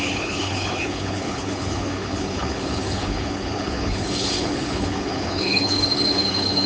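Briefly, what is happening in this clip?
Tobu Railway electric train at a station: a steady low hum.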